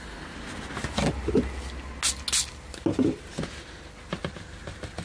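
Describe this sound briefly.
Handling sounds of paper and tissue on a tabletop.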